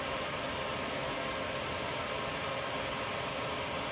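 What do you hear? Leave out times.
Star SA-12/16 CNC Swiss-type lathe running with its spindles turning at 500 RPM: a steady mechanical hum with a few steady whining tones.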